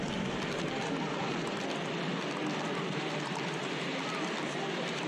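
Hubbub of many visitors talking at once, echoing in a large stone hall, with model trains running on the layout mixed in.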